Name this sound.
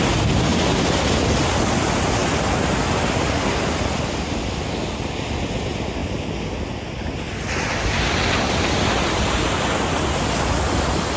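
ocean surf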